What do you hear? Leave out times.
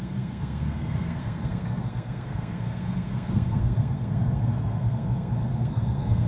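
Vauxhall Vectra CDTi turbodiesel, fitted with a Pipercross air filter and a modified air box, pulling hard as heard from inside the cabin, with a faint turbo whistle rising and falling over the engine noise.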